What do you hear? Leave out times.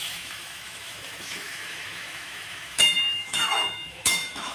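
Marinated chicken pieces dropped into hot mustard oil and fried onions in a steel kadai: a loud sizzle that starts suddenly and slowly dies down. A steel spatula scrapes and clinks against the pan as the chicken is stirred.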